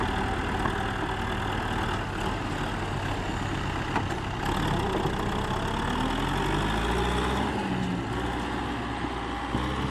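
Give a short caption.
Two Kubota farm tractors' diesel engines running as they push earth with front dozer blades.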